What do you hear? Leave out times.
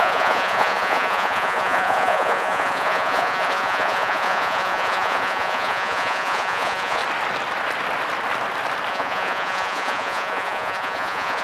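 Large audience applauding, breaking out at once and holding steady.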